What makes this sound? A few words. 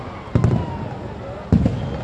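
fireworks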